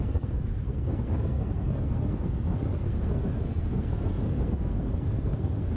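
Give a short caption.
Steady tyre and wind noise of a car driving along an open road, strongest in the low range, with no engine note standing out.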